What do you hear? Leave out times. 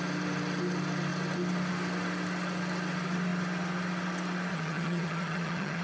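Metal lathe running with a steady hum while turning a steel tie rod ball.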